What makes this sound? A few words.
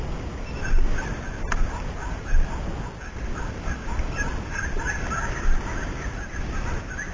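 footsteps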